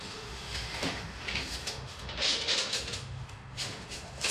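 Wood scraping and knocking as a 2x4 is handled and set into the bottom of a window's rough opening, in a string of irregular scrapes and knocks.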